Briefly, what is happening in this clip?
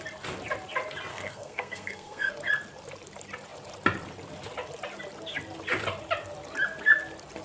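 Young poultry peeping in short, repeated chirps while crowding and pecking at grain, with a few sharp taps and the rustle of feed.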